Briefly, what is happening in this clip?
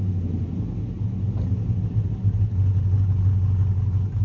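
Chevy Silverado 3500's 6.0-litre V8 with a stage 2 truck cam, heard through long-tube headers, an X-pipe and a true dual exhaust.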